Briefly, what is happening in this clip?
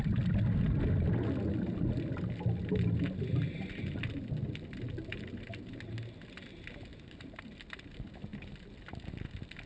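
Underwater sound of a scuba diver breathing.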